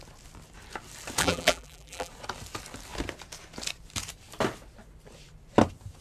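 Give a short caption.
Foil and plastic baseball card pack wrappers crinkling and tearing as they are handled and ripped open, in irregular sharp crackles.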